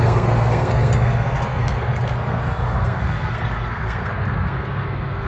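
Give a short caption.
Road traffic.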